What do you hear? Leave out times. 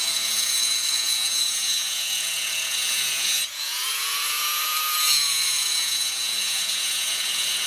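Corded electric angle grinder grinding a steel wheel stud on a car's front hub.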